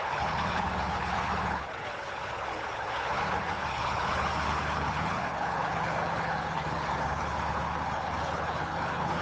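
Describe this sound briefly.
KrAZ-255 6x6 truck's YaMZ-238 V8 diesel running under load while driving off-road.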